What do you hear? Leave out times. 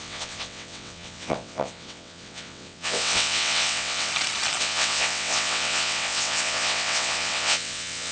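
Blanched bracken fern stir-frying in vegetable oil in a wok.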